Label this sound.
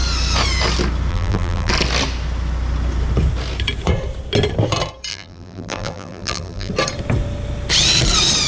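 power tool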